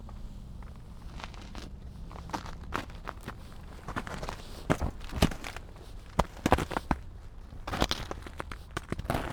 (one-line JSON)
{"title": "path of seasons, meadow, piramida - frozen snow, paper", "date": "2014-02-03 16:53:00", "description": "winter, snow, ice, trees breaking, train ...", "latitude": "46.57", "longitude": "15.65", "timezone": "Europe/Ljubljana"}